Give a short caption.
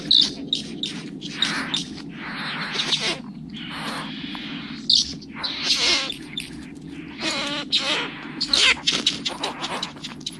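Great bowerbirds giving repeated harsh, rasping calls at their bower during a male's display.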